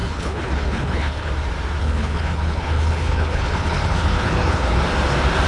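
A steady low rumble of background noise, with no speech, in a pause of the meeting.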